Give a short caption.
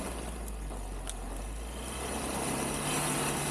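A quad (ATV) engine running as it is ridden along a snowy trail.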